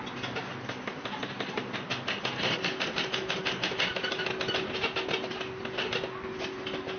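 Rapid mechanical clicking, several clicks a second, loudest about two to four seconds in, over a steady hum.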